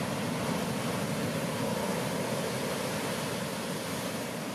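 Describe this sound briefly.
Large ocean waves breaking and washing ashore, a steady roar of surf.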